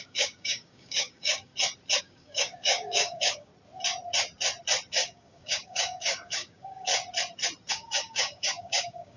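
Sandpaper rubbed back and forth on the corroded metal terminal pins of an electric kettle's base, in quick rasping strokes about three a second. There are short pauses about three and a half and five and a half seconds in, and the strokes stop about a second before the end. The rubbing is cleaning off corrosion that the repairer blames on water getting into the kettle's connector.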